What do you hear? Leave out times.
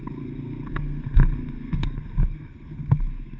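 Gio X33 140 cc pit bike's single-cylinder four-stroke engine running under way, its pitch rising and falling a little. Sharp knocks and clatters over rough, stony ground break in.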